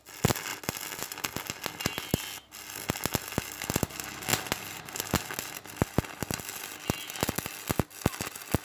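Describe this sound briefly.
Stick-welding arc from a 6013 electrode on steel plate, crackling and popping steadily as the bead is run.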